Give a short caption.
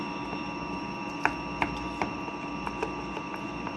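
A steady electrical hum, with a few faint clicks of a spoon against a plastic tub as rice-flour batter is stirred by hand.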